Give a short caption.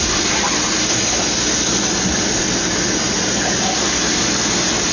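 Water being poured to fill a cook pot with two cups of water.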